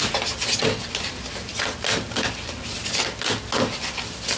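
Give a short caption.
A deck of tarot cards being shuffled by hand: a long run of soft, irregular card clicks with rubbing between them.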